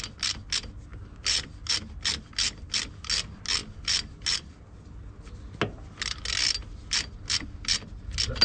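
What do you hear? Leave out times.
Hand ratchet clicking in several runs of quick strokes, with short pauses, as a rear brake caliper bolt is undone.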